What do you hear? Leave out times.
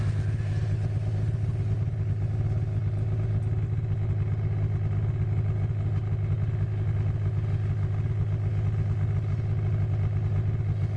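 Two-stroke snowmobile engines running on open snow: a steady low engine drone throughout.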